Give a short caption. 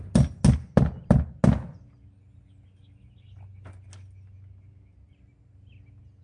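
Hammer driving nails by hand into cedar bevel siding.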